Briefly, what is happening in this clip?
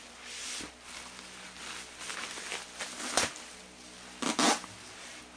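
Bubble wrap rustling and crinkling as it is cut with scissors and pulled off a cardboard box, in several irregular bursts.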